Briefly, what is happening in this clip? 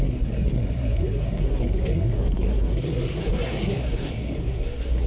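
Vehicle engine running at low speed, heard from inside the cab, with a heavy low rumble as it drives over a rough dirt track. The engine note steps up and down in pitch several times, and a few short bursts of hiss come and go.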